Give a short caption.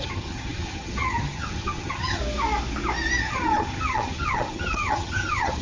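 Puppies whining and yipping: a rapid string of short, high cries, each falling in pitch.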